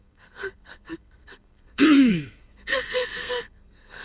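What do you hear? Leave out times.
A woman's heavy, gasping breaths.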